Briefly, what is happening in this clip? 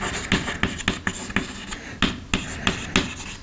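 Chalk writing on a blackboard: irregular sharp taps of the chalk striking the board, with faint scratching between them.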